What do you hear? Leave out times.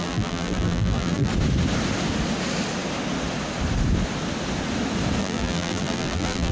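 Sea waves breaking and washing over rocks, a steady rush that swells louder a couple of times, with wind buffeting the microphone.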